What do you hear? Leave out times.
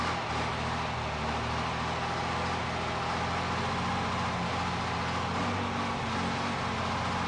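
Built 1000 hp 12-valve Cummins inline-six diesel running on its first start, idling loudly with its speed shifting slightly now and then.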